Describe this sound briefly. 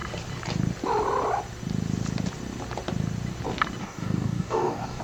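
A domestic cat purring faintly and steadily.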